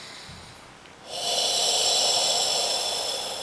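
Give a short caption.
Slow, deep audible breathing.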